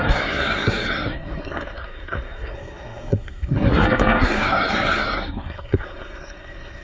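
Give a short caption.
A scuba diver breathing through a regulator underwater.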